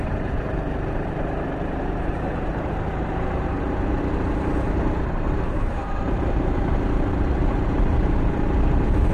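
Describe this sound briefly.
Racing kart's engine running at speed on track, its pitch falling and rising again several times as the revs drop into corners and build back up on the straights.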